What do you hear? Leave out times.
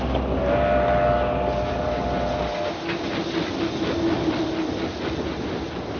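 Train running on rails with a steady low rumble and wheels clacking over the rail joints.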